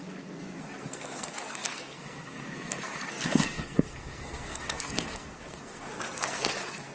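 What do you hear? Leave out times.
Handling noise from a light spinning rod and reel.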